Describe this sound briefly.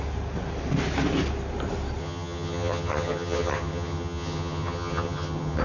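Small metal clicks and clinks as the metal cockades and fittings of a leather pickelhaube are handled and pressed back into place on the helmet's sides, in irregular clusters.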